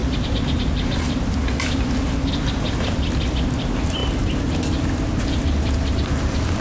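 Outdoor background: trains of rapid, high-pitched ticks and a short chirp about three and a half seconds in from small animals, over a steady low hum.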